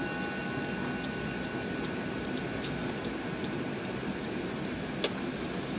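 Hermle 340-020 mantel clock movement ticking steadily on a post-repair test run, with the last faint chime tones dying away at the start. One sharper click comes a little past four and a half seconds in.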